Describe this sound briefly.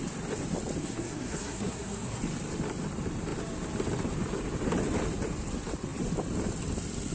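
Steady road traffic and vehicle engines running.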